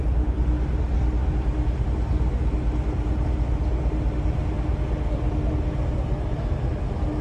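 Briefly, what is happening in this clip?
Steady low rumble of a running engine.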